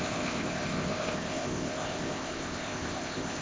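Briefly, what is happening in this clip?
Textile spinning machinery running with a steady, even drone and a constant low hum.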